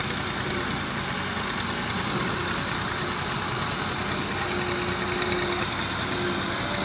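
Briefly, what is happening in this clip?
Massey Ferguson 375 tractor's four-cylinder diesel engine running steadily as it pulls an implement across a field.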